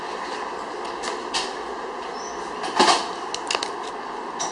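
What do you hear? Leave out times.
Modiano Cristallo plastic playing cards and their box being handled on a cloth table: a few scattered sharp clicks and taps.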